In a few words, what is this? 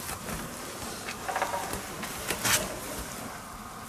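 cat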